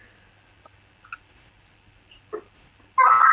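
A few faint, sparse computer mouse clicks over a very quiet call line, with one slightly louder sound lasting about half a second near the end.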